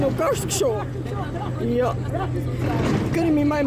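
A woman's voice speaking in an upset, tearful way, with a steady low hum running underneath.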